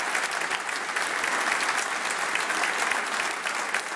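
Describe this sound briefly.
Loud audience applause: many people clapping at once, steady throughout.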